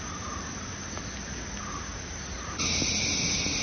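Steady high-pitched insect chorus. About two and a half seconds in it changes abruptly to a louder, broader buzz.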